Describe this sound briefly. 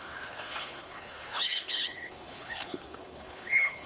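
Parrots calling at intervals from aviaries: short chirps, a few brief whistles and several louder harsh calls spread through.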